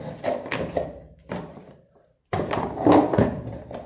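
Hand rummaging among batteries and a charging cable in a cardboard box, making clicking, rattling and rustling handling noise in two spells with a short pause about halfway through.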